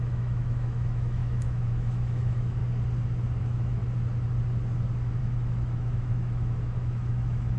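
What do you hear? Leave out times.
A steady low mechanical hum with a rumble underneath, unchanging in pitch and level, with now and then a faint tick.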